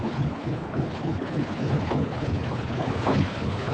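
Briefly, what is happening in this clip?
Diesel engines of the sea rescue cruiser Hermann Helms running as she gets under way, a steady heavy rumble with a low, even throb.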